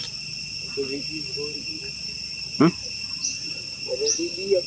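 Steady high-pitched drone of an insect chorus, crickets or cicadas, with a few short chirps over it. About three seconds in, one loud brief call drops sharply in pitch.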